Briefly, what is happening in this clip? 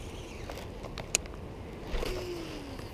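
Baitcasting reel spool whirring briefly during a cast, its pitch falling as it slows, over a steady outdoor hiss.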